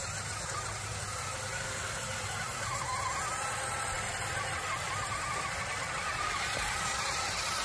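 Electric drive motor and gears of a vintage Radio Shack 4x4 Off Roader toy RC truck whirring steadily as it drives in high gear, growing a little louder toward the end.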